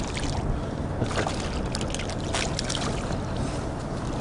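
A small hooked fish splashing at the water's surface as it is reeled toward a kayak, with a few short sharp splashes and clicks, the loudest just under three seconds in, over a steady low rumble.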